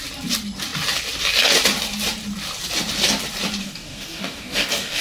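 Packaging crinkling and rustling in short, irregular bursts as a small boxed item and its paper insert are handled and unpacked.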